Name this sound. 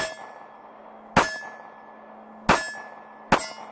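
pistol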